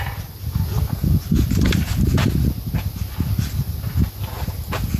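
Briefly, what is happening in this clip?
Animal calls from livestock or fowl.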